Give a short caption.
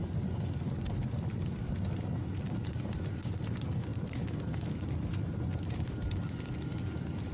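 Wood log fire burning in a fire pit: a steady low rush of flame with frequent sharp pops and crackles from the burning logs.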